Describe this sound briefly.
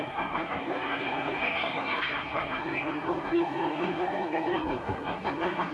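Steam locomotive hauling vintage coaches away, working with a rapid run of exhaust beats and rail-and-coach rattle. It grows fainter as it recedes.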